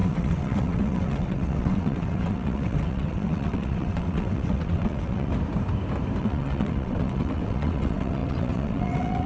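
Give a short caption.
Climax geared steam locomotive G42, built in 1926, approaching and passing close with a train of wooden passenger carriages, its running sound growing louder.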